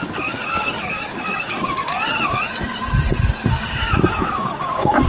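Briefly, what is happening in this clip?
Electric motor and gear drivetrain of an RGT Intruder EX86020 RC crawler whining, its pitch wandering up and down with the throttle as the truck drives.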